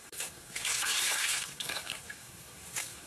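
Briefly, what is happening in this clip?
Hands swishing and splashing moringa leaves in water in a stainless-steel basin.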